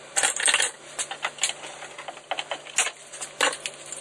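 Hand tools clicking and tapping on metal parts, irregular light metallic clicks with a few sharper ones scattered through, as the next fastener is worked loose.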